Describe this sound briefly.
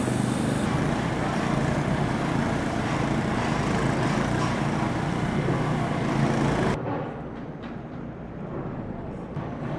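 Construction-site noise from track-laying work: machinery runs steadily.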